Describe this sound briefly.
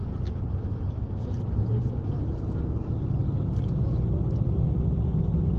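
Steady low road and engine rumble inside the cabin of a moving stretch limousine, with voices chattering now and then over it.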